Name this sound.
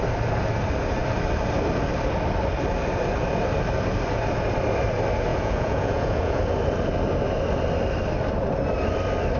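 motorcycle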